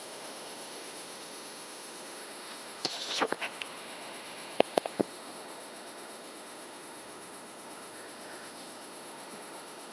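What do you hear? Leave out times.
Crickets chirping in a steady, rapid high-pitched chorus, with a few short sharp clicks scattered through it.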